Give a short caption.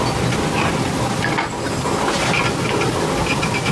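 Soldering iron melting solder onto a copper pipe joint.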